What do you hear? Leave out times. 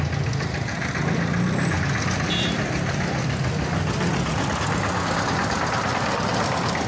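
Street traffic: engines of motorcycles and buses idling and moving off close by, a steady low drone.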